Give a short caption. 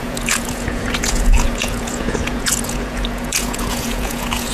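Close-miked mouth sounds of eating a brisket sandwich and crinkle-cut fries: chewing with many sharp, irregular clicks and crunches. A faint steady hum runs underneath.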